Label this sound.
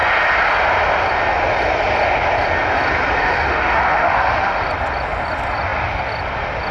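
jet engine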